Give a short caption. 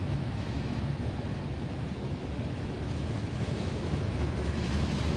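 Freight cars of a Union Pacific train, covered hoppers and tank cars, rolling past at close range: a steady, loud rumble of steel wheels on the rail.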